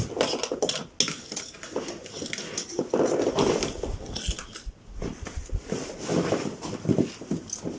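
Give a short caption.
Irregular hand-work noises: rustling, clinks and knocks as someone handles gear at a chained tractor tyre and hanging cables, with no engine running.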